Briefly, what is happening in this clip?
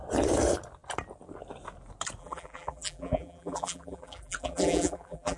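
Close-miked eating: wet chewing and smacking with many small clicks of wooden chopsticks against a stainless steel bowl.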